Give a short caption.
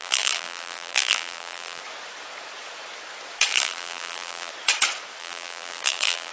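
Mallet striking a chisel cutting into a live tree trunk.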